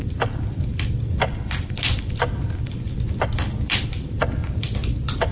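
Log fire crackling: sharp pops at irregular intervals over a low, steady rumble.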